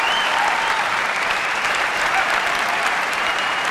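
A large auditorium audience applauding steadily, with a few voices cheering over the clapping.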